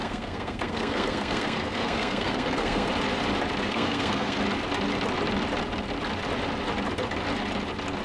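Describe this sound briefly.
Steady rain falling in a dense patter of drops.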